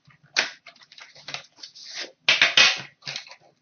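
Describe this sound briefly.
Handling noises of a boxed hockey card product.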